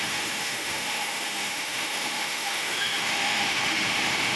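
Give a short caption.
Large band sawmill running and cutting timber: a loud, steady whine and hiss of the blade through wood.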